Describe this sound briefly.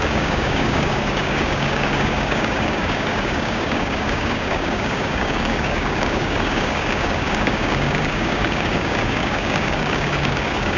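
Car driving on a wet road, heard from inside the cabin: a steady, even hiss of tyres on wet asphalt.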